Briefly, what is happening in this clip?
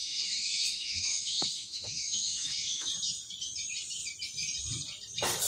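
A steady, high-pitched chorus of chirping insects.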